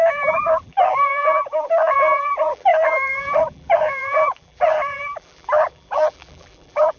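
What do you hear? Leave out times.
A beagle baying close by.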